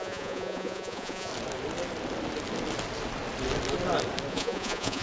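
Indistinct murmur of people talking in a room over a steady hiss, with scattered clicks and rustles that grow denser in the second half.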